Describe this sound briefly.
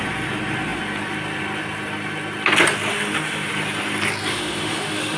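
HP LaserJet P1102 laser printer running as it prints a test page: a steady motor and gear hum.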